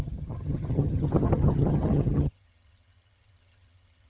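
Wind buffeting the microphone on a Yankee 38 sailboat under sail, with water rushing along the hull. The rumble grows louder, then cuts off suddenly about two and a half seconds in.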